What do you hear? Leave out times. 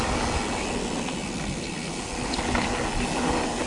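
Mountain bike riding down a rough dirt trail: steady tyre and drivetrain noise with the bike rattling, and several sharp knocks as it hits rocks and roots.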